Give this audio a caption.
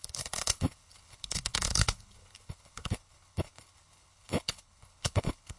Sound effects > Other
ruffling cards
paper, ruffling, cards